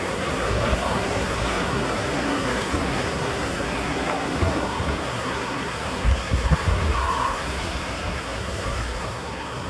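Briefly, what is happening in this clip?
Ocean surf breaking and washing up a sandy beach, a steady rushing hiss of white noise.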